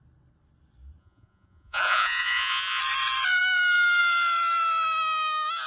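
A person wailing in grief: one long, loud, high cry beginning about one and a half seconds in, held for about four seconds, dropping in pitch partway through and breaking off near the end.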